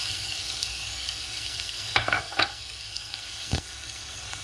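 Fried liver pieces and browned onions sizzling in oil in a frying pan, stirred with a wooden spoon, with three sharp knocks at about two seconds, two and a half seconds and near four seconds.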